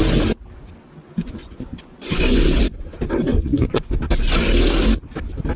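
Cordless drill run against ceiling sheetrock in short bursts of well under a second each, one about every two seconds, with light knocks between them.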